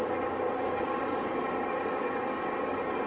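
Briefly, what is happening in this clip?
Radial arm drill running as a large twist drill bores through a metal block: a steady, even gear-and-motor whine from the drill head.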